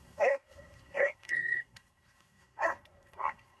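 A dog giving a string of short, high-pitched barks and whines, about five calls with pauses between them, one of them a held high note.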